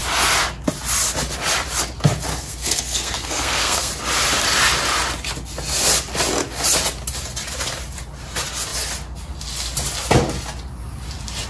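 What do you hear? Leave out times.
Cardboard shipping box being opened and its packaging handled: irregular rustling and scraping.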